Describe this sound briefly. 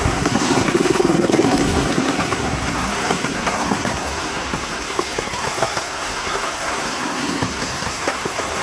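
A snowboard sliding over soft, tracked snow while being pulled uphill on a rope tow, with scattered small clicks and crackles.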